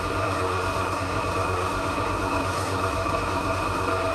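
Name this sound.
electrical hum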